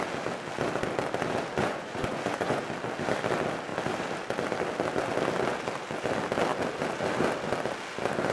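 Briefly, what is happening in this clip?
Daytime fireworks barrage.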